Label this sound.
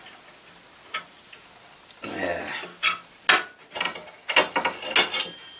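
clamp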